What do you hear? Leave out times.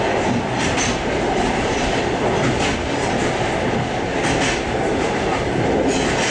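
Suburban passenger train running along the line, heard from inside the car's vestibule: a steady rumble of wheels on track.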